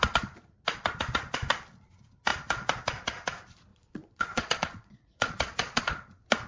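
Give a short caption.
A chisel-like blade hammered with a wooden mallet to split bark off a log.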